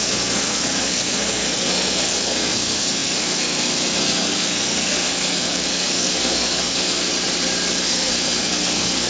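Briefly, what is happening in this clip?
Homemade bandsaw mill sawing a poplar log, its band blade hissing through the wood over the steady running of its 9.5 hp snowblower engine.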